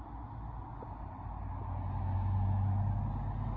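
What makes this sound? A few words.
vehicle engine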